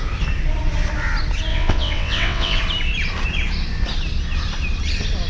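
Several birds chirping: many quick, high calls that slide downward, thickest about two to three seconds in, over a low steady outdoor rumble.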